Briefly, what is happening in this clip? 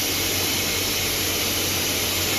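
CNC gantry milling machine with a right-angle milling head side-milling a cast iron casting: a steady machining noise of the spindle and cutter.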